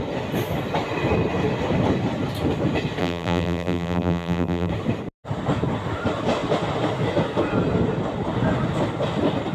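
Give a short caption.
Train running at speed, heard from inside a carriage at an open window: a steady loud rumble and rattle of wheels on the rails.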